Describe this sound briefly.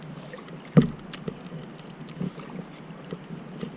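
Small irregular splashes and water lapping at a kayak on calm water.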